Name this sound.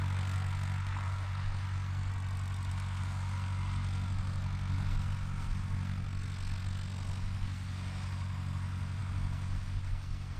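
light aircraft engine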